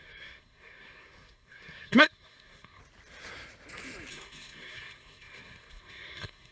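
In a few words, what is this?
dog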